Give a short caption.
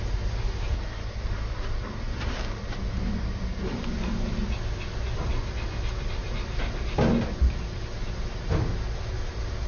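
A Pomeranian panting over a steady background hum, with a few sharp knocks.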